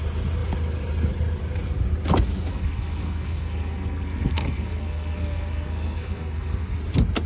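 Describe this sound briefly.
A steady low hum throughout, with several sharp clicks and knocks as the car's doors are opened and handled.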